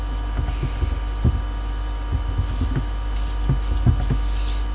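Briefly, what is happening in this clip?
Steady low electrical hum with a set of faint fixed tones above it, and about a dozen soft clicks and low thumps scattered irregularly through it.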